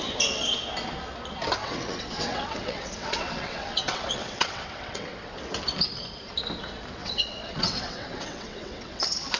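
Badminton play on several courts in a large gym: sharp racket-on-shuttlecock hits and short, high squeaks of court shoes on the wooden floor, scattered irregularly, over a murmur of voices.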